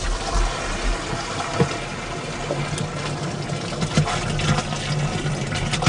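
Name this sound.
pouring water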